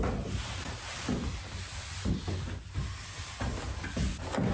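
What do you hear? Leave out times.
A cast-iron lathe apron being handled and fitted against the saddle: irregular clunks and knocks of metal parts.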